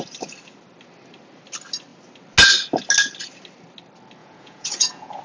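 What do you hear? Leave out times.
Rolled oats being scooped from a large glass jar with a measuring cup: a soft rustle of oats.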